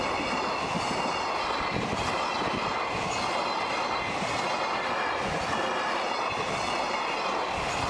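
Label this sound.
freight train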